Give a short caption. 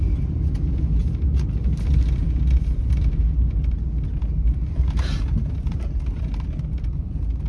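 Vehicle engine running with a steady low rumble while towing a welded steel-pipe frame on skids along the road.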